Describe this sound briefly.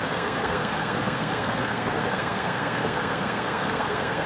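Forest brook rushing steadily.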